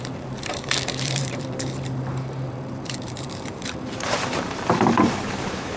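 Small metallic clicks and rattles as pliers work a crankbait's treble hooks free from a smallmouth bass's jaw, with the fish and lure being handled; a louder brief scuffle near the end.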